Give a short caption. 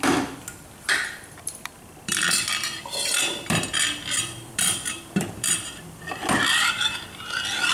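Metal pneumatic-cylinder test stand with a steel weight being handled, turned over and set down on a wooden workbench.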